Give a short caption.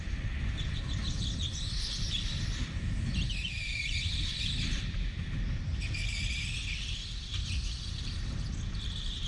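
Electric go-kart's tyres squealing again and again through corners on a smooth concrete floor, over the steady low rumble of the kart running.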